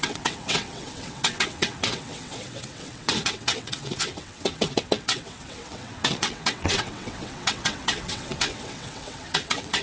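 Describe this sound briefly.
Metal wok spatula scraping and clanking against a black steel wok in quick, irregular strokes, over the steady sizzle of food stir-frying.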